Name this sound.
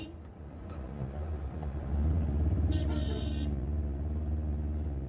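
vehicle horn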